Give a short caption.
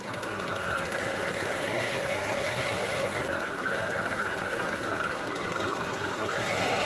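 Pfaff Variomatic 6085 sewing machine running on its bobbin winder, filling a bobbin with thread.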